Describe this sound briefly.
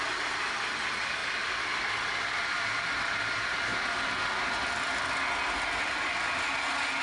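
Sound decoder in a HAG H0-scale model of the Swiss Bm 4/4 II diesel locomotive, playing its diesel engine running sound through the model's small speaker, mixed with the model running on the track.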